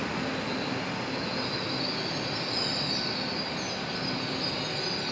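Great Western Railway Class 800 train (800005) rolling past close by as it draws into the platform, a steady rumble of wheels on rail with a high squeal that comes in about one and a half seconds in and holds.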